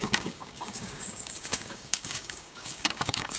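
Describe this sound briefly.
Chickens and geese scuffling and flapping their wings at feeding time, among footsteps and scattered knocks and rustles as feed is handed out.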